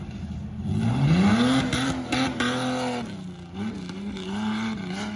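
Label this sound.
car engine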